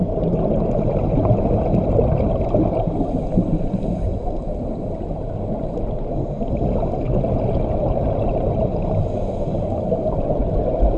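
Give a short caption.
Underwater scuba ambience heard through a camera housing: a steady muffled rush.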